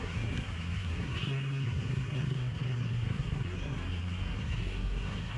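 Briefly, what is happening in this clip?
Toyota Avanza petrol engine idling steadily under the open hood, a low even rumble with no knocks or breaks.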